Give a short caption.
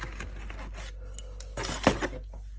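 Kitchen knife cutting and scraping through a cake coated in hard gold sugar pearls, in a few separate crunching strokes against the cake board.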